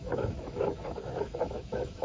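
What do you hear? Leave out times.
A knife blade scraping and shaving bark off a forked wooden branch in quick, irregular strokes.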